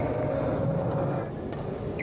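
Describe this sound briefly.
Badminton racket strikes on a shuttlecock, with footsteps and short shoe squeaks on the court mat, as sharp scattered clicks over the low murmur of an indoor sports hall.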